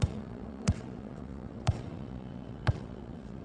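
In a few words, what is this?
impacts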